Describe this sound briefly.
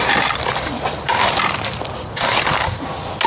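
A shovel and rake scraping and scooping gritty stone dust for a paver patio base.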